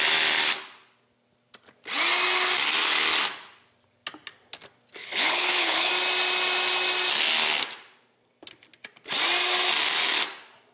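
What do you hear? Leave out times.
Power drill with its clutch set low, driving valve cover bolts down in eight short runs. Each run spins up to a steady whine and stops, with a pause between bolts.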